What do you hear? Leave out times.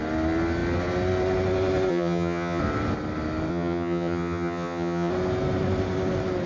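Yamaha R15 V4's single-cylinder 155 cc engine accelerating at full throttle.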